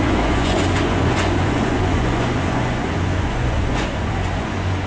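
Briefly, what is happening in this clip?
First Great Western diesel multiple unit moving through the station with its underfloor diesel engine running steadily.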